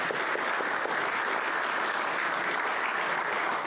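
Audience applauding steadily, a dense wash of many hands clapping together.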